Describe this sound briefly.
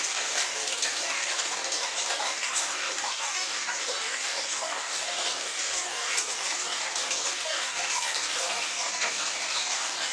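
Aquarium water trickling and bubbling steadily, with many small crackling splashes throughout.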